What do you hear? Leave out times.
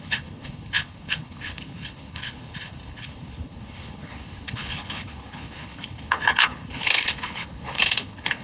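Socket ratchet clicking as the rear differential fill plug is tightened.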